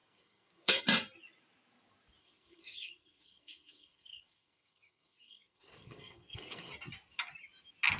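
Small caged birds, budgerigars by the look of them, chirping in short high notes. Two loud knocks come about half a second in, and clattering and knocks from the metal cage being handled come near the end.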